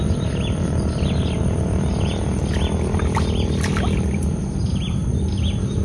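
Small birds chirping in short, repeated calls, several a second, over a steady low background rumble.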